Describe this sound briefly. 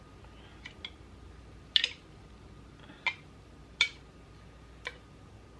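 A utensil stirring in a glass jar, knocking against the glass: about eight sharp, irregular clicks.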